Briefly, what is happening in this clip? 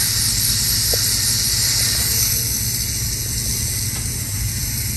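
Ultrasonic dental scaler working on the teeth.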